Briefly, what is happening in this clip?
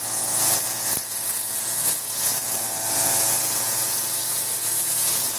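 Backpack two-stroke brush cutter running at high revs, its nylon-line trimmer head whirring through grass.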